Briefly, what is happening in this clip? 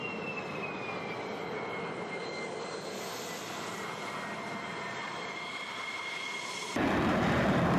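F-16 jet engines at takeoff: a high turbine whine that falls in pitch as a jet goes by.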